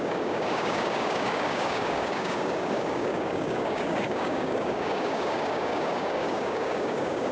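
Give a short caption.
Rough surf breaking and washing up a sandy beach in strong wind: a steady, unbroken wash of waves whose loudness hardly changes.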